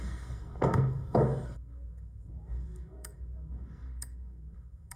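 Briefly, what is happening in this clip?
Hand work with metal tools at a bench vise.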